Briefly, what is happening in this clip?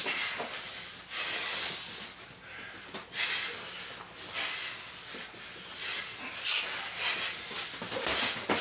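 Boxing gloves smacking in a sparring exchange: sharp, irregular punch impacts.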